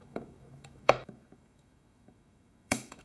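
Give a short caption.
Wire cutters snipping off the excess legs of LEDs poking through a plastic housing. A few light clicks come first.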